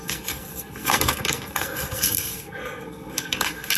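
Tarot cards being shuffled by hand: an irregular string of light clicks and flicks, with a soft rustle near the middle.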